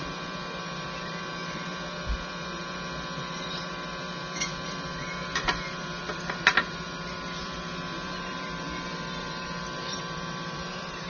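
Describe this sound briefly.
Steady electrical hum made of several fixed tones.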